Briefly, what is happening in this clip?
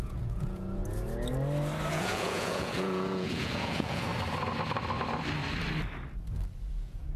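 BMW car engine revving hard through a gymkhana run, its pitch climbing and dropping as it shifts and accelerates.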